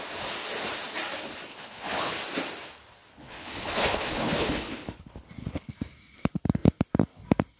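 Rustling in two long stretches, then a quick irregular run of sharp knocks and clicks, like something being handled.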